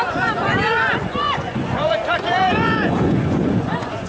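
Several high-pitched voices shouting and calling out in short, rising-and-falling cries, overlapping in two clusters, with wind rumbling on the microphone.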